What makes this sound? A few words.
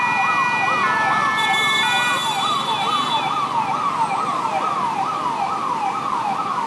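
siren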